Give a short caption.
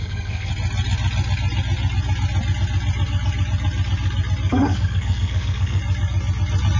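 1980 Ford F-150's 351M V8 engine running with an even, pulsing beat just after being started, pulling a boat trailer up out of the lake.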